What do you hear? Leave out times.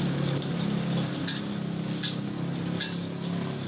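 Steel wok on the fire with a steady rushing noise.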